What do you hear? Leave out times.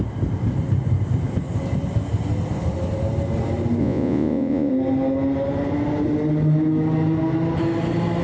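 A ScotRail electric multiple unit train running past along the platform, with a steady rumble of wheels on rail.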